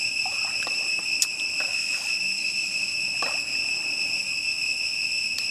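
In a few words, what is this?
insects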